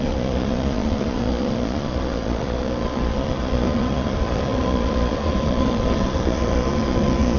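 Steady mechanical drone of a subway station, an even low rumble with a faint steady hum and whine above it, while a train stands at the platform with its doors open.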